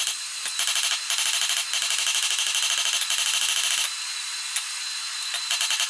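Hand hammer striking red-hot coil-spring steel on an anvil in a rapid run of sharp, ringing blows as the blade is forged.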